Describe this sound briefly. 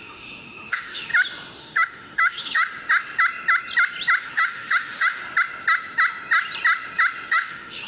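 Wild turkeys calling.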